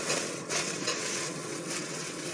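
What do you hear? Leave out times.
Food sizzling and crackling as it fries in a pan, starting abruptly.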